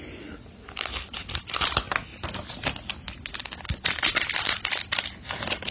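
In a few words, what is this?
card pack wrapper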